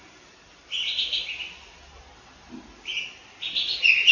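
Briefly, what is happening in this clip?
Ducklings peeping in several runs of short, high chirps.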